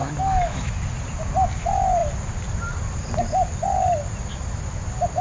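Spotted dove cooing: a phrase of two short notes and a longer arched coo, repeated four times about every second and three quarters, faint over a low rumble.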